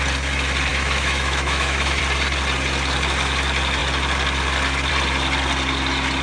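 Tractor engine running steadily under load, driving a Shakti stubble shaver whose rotor is cutting through crop stubble: a constant low hum under a steady hissing whir, with no change in speed.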